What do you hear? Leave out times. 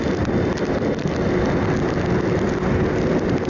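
Steady rush of wind over the microphone of a moving motorcycle, with the 2007 Triumph Sprint ST 1050's three-cylinder engine running at an even pitch underneath.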